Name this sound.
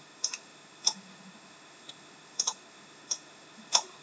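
computer mouse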